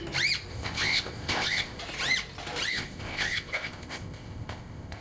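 Channel-cleaning brush being pulled back out of a veterinary gastroscope's working channel in short strokes, squeaking on each pull. The squeaks are short, rising then falling in pitch, a little under two a second, and stop about three and a half seconds in.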